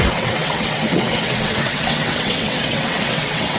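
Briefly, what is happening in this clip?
Water running steadily from a tap during a puppy's bath.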